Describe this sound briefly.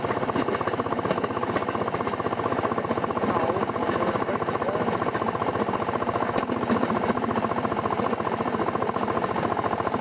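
Rail section car (speeder) running along the track, its small engine putting out a fast, steady stream of pulses.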